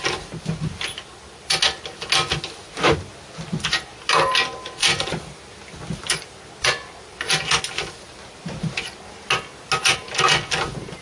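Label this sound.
ratchet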